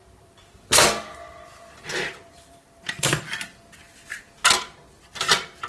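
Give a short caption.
Irregular clicks, taps and brief scraping from brushing crumbs off a stainless-steel toaster with a bristle brush and handling its metal parts. A few sharp knocks stand out.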